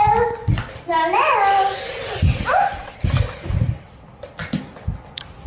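Young children's excited wordless shouts and squeals during play. Low thumps follow, from bare feet on a hardwood floor. About two-thirds of the way through it goes quieter, with a few small clicks.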